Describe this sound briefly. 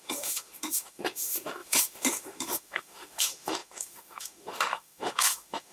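Close-miked eating: chewing, biting and crunching of food.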